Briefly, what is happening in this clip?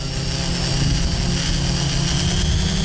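Flitetest Batbones tricopter's three electric motors and propellers heard from the camera mounted on it: a steady buzzing hum with a high whine above it, stepping in pitch as the throttle changes. Wind rushes over the microphone.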